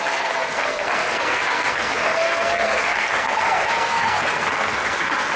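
A crowd applauding and cheering, with a few voices whooping over the steady clapping.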